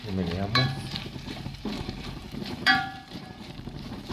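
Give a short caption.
Onion, corn kernels and garlic frying in an enamel pot, a steady sizzle.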